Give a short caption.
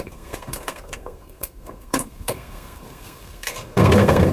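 Plastic first aid kit's latches clicking shut.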